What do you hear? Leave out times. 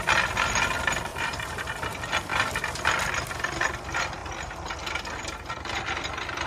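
A tractor engine runs steadily, driving a belt-driven iron sugarcane crusher whose gears and rollers rattle and clatter continuously as cane stalks are fed through and crushed.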